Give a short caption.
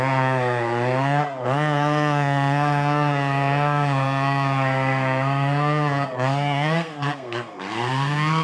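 Two-stroke chainsaw cutting through a durian tree trunk, its engine pitch sagging and picking up again over and over as the chain bites.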